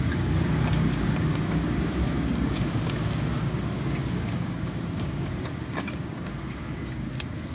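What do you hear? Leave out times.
Two cats crunching dry kibble, with scattered sharp crunches and clicks over a steady low rumble.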